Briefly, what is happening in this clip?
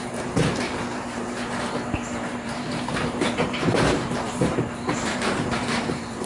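A few sharp knocks.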